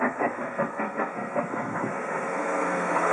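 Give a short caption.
Steam locomotive hauling a passenger train.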